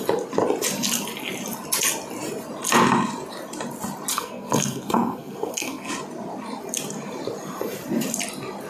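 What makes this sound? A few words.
chewing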